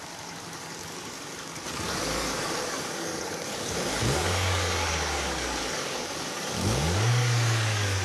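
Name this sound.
car engine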